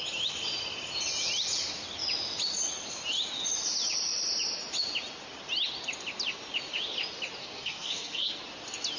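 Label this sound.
bird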